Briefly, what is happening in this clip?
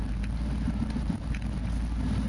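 Off-road 4x4's engine running steadily at low speed, heard from inside the cab as it crawls along a rutted mud track, with a few short knocks and rattles from the bodywork and suspension.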